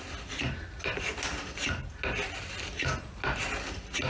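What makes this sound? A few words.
spokeshave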